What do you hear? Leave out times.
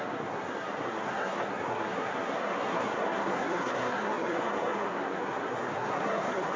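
Storm surf breaking on a sandy beach: a continuous rush of waves, rising and falling gently, with wind blowing across the microphone.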